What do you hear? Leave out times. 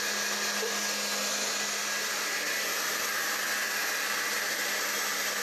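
Handheld hair dryer blowing steadily, a constant rush of air over a low electric hum, used to dry a wet chicken's feathers.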